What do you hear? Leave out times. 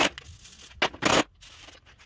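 Body hammer striking a steel truck door panel on a dolly held behind it, in quick runs of rapid blows with short pauses.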